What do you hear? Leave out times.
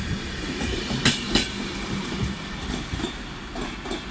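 A train rolling through a station, its wheels clacking irregularly over rail joints and points, with a faint high whine.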